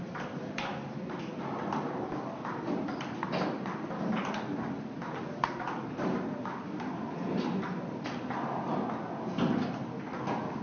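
Table-tennis ball hit back and forth with paddles, a string of sharp clicks at irregular spacing over a low murmur of room noise.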